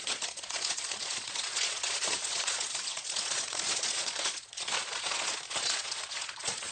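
Small plastic sachets of diamond-painting beads crinkling and rustling as they are handled, a dense crackle with a brief lull about four seconds in.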